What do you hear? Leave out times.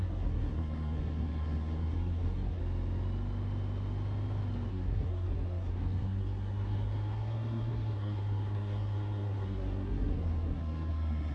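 A light aircraft's piston engine running steadily, heard in the cockpit.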